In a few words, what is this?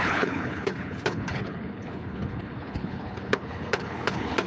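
traffic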